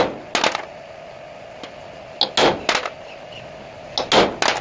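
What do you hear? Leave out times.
A hammer striking steel number punches, stamping a chassis number into an e-rickshaw's steel frame.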